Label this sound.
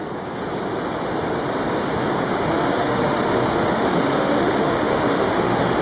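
floodwater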